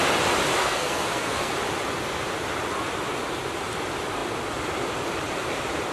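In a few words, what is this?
surf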